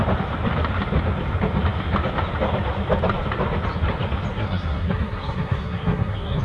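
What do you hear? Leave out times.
BR Standard Class 4 tank locomotive 80104 working a train, its steady exhaust and running noise heard throughout.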